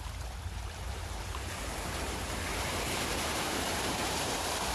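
A small sea wave breaks and washes up the shore close to the microphone, its rush swelling in the second half. A steady low rumble of wind on the microphone runs underneath.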